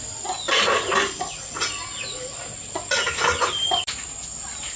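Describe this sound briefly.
Chickens clucking, with many short chirps, over a steady high-pitched hum.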